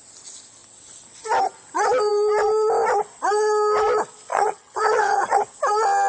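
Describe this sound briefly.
Bluetick coonhound baying: a run of short, level-pitched bays in several bouts.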